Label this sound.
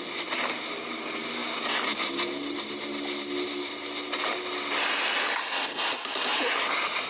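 cutting torch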